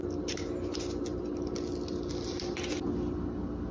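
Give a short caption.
Paper backing being peeled off the adhesive pads of a plastic paper towel holder bracket, heard as faint crinkles and a few light clicks of handling.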